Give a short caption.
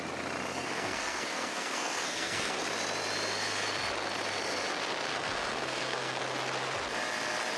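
ATV (four-wheeler) engine running steadily while towing a snow tube on a rope, with heavy wind noise rumbling on the microphone.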